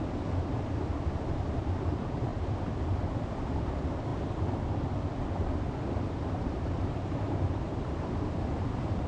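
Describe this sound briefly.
A waterfall: water pouring and splashing in a steady, unbroken rush.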